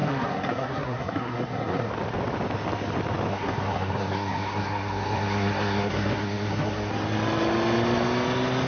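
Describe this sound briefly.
Motorcycle at speed, heard from onboard: the engine note rises and falls as it accelerates and shifts, under heavy wind noise on the microphone.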